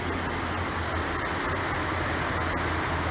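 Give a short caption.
V/Line Sprinter diesel railcars moving out along the platform, their diesel engines running with a steady low hum over wheel and rail rumble.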